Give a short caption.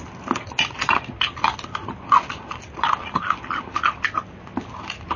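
Close-up chewing and crunching of crispy fried duck eaten by hand, with wet mouth smacks and bites at the bone.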